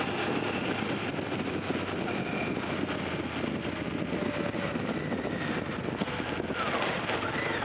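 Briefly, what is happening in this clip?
Yamaha T-Max maxi-scooter's parallel-twin engine heard from on board while riding, its note slowly rising and falling as it speeds up and slows. A steady rush of wind and road noise runs under it.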